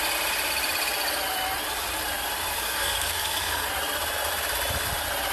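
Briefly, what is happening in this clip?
Cordless drill driving a Lenox carbide-tipped 2-1/8 inch hole saw into a stainless steel door cover plate.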